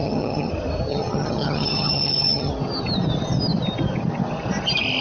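Birds calling on a greater prairie chicken display ground: short series of high, quick downward-sliding notes, with a brief louder high call about two seconds in, over a faint low background rumble.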